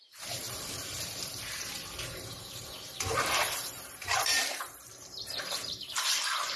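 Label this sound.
frying food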